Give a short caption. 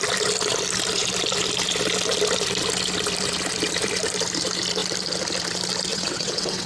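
Water trickling and pouring through a tiered garden fountain of clay pots, spilling from a tipped pot into a bowl and on into a lower pot.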